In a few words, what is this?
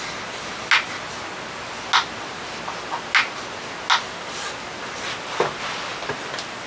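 switch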